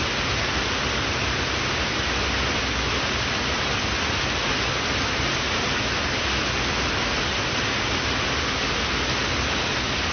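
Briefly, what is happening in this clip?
A steady, even hiss with no separate events in it.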